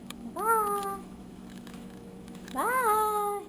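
Two short, high whining cries from a young Pomeranian puppy, about half a second in and again near the end, each rising sharply in pitch and then sliding slowly down.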